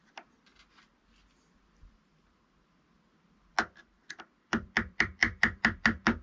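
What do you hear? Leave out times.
Hammer tapping a small flat-head screwdriver to drive the old bushing out of a RockShox Monarch rear shock eyelet.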